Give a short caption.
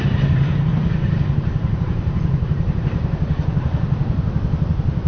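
Motorcycle engine idling steadily with the bike stopped.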